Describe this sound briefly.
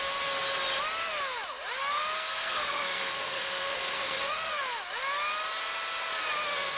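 Makita XGT 40V 18-inch cordless chainsaw running at full speed and cutting through a wooden 4x4 post.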